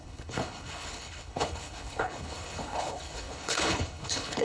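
Scattered light clicks and knocks of plastic and metal tricycle parts being handled during assembly, the loudest a little under four seconds in. A brief pitched vocal sound, likely the toddler's, comes near the end.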